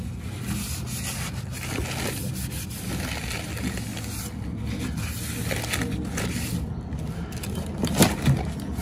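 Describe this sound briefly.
Paper towel rubbing over a new slotted brake rotor as it is wiped down.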